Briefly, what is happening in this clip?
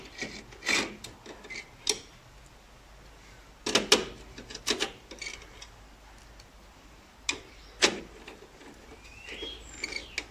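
Irregular clusters of small clicks, taps and scrapes from a screwdriver on screws and the sheet-metal sensor mounts inside an Océ PlotWave 300 scanner.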